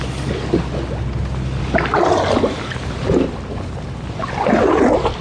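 Paddle blades dipping and pulling through the water beside an inflatable packraft, at an unhurried pace. Three splashy strokes come about one and a half, three and four and a half seconds in, over a soft wash of water.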